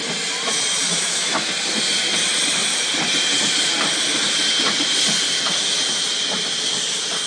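Steam locomotive No. 448 moving slowly past with a steady hiss of escaping steam, a high ringing note held in the hiss. Faint clicks come about once a second from the moving locomotive.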